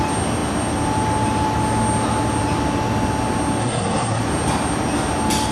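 75-kilowatt induction melting furnace and its power supply running at full power while melting a copper charge: a steady whirring noise with a thin constant tone.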